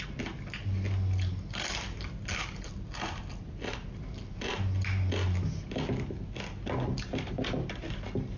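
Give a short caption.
Chewing and crunching on flour-battered, deep-fried baby swimming crabs, with irregular crisp crunches.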